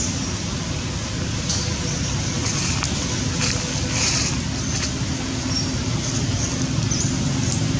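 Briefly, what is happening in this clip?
Steady low rumbling background noise of an open-air scene.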